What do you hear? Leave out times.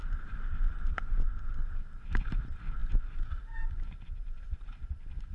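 Mountain bike riding over slickrock, heard through an action camera: wind buffeting the microphone as a steady low rumble, with scattered clicks and knocks from the tyres and bike over the rock.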